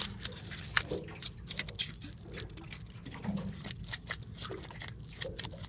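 A knife blade scraping the scales off a bream: a quick, irregular run of short rasping strokes, with scales flicking off the fish.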